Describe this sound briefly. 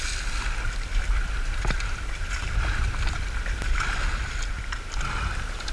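A surfski paddled through wind-driven chop: water rushing and splashing along the hull, under a steady, fluctuating rumble of wind buffeting the boat-mounted camera's microphone.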